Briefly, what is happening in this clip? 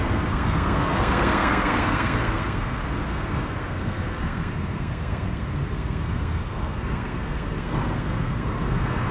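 Street traffic.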